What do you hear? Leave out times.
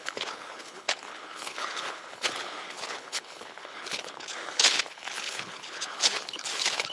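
Footsteps on railway track ballast and sleepers: an irregular run of short gravelly steps, some louder than others.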